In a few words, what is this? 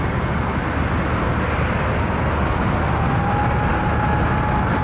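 jet engine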